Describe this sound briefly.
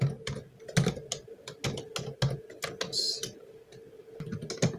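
Typing on a computer keyboard: irregular keystroke clicks in short runs with brief pauses, over a faint steady hum.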